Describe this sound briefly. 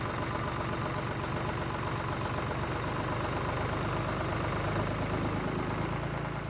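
Tractor engine starting suddenly and running steadily.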